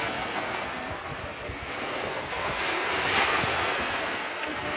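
Surf washing onto the shore, with wind buffeting the microphone; the wash swells a little about three seconds in.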